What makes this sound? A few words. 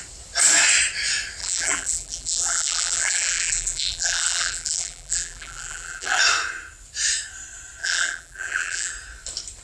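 breathing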